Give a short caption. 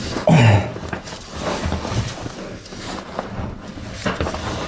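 A caver wedged in a tight rock squeeze, breathing hard and grunting with effort as he strains against the passage.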